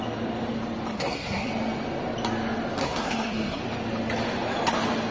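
Badminton rally: a shuttlecock struck back and forth by racquets, sharp pops about a second apart, about five in all. A steady low hum runs underneath.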